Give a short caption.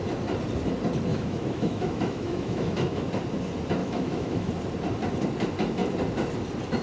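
A New York City 7 train subway car (R188) running between stations, heard from inside the car. The wheels keep up a steady rumble on the rails, with a few sharper clacks now and then.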